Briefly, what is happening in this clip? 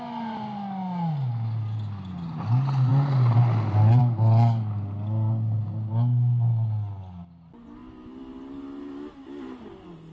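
Rally car engines revving hard on a gravel stage, the pitch climbing and dropping again and again with gear changes and lifts off the throttle. Three passes are joined by abrupt cuts.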